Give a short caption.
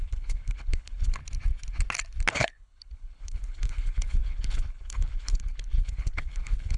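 A dog sprinting through woods, heard from a GoPro strapped to its back: a heavy, jolting low rumble with a dense run of irregular knocks and crackles from pounding paws, leaf litter and the jostled camera mount.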